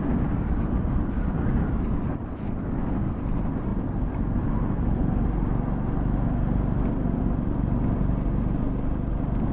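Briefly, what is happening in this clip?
Motorcycle on the move: wind rushing over the microphone over a low engine rumble.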